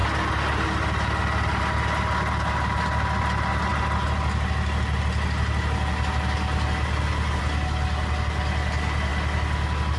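Engine of a 1998 Cedarapids 5048 horizontal shaft impactor crushing plant running steadily at idle: a loud, even low drone with a faint steady whine above it.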